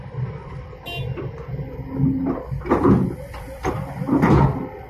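Kobelco SK210 hydraulic excavator working: its diesel engine runs steadily while the steel bucket knocks and scrapes as it swings down and digs into wet mud, several clunks from about two seconds in and the loudest thump about four and a half seconds in.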